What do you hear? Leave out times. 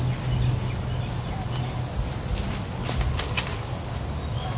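Insects droning steadily at one high, even pitch, with a low even rumble underneath.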